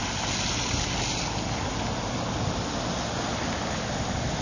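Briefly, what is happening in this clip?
Cars and trucks driving through a flooded street, their tyres throwing water out to the sides in a steady rushing splash, with wind buffeting the microphone.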